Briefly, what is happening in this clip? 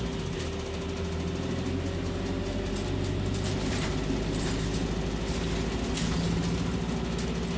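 Volvo 7900A Hybrid articulated bus under way, heard from the passenger cabin.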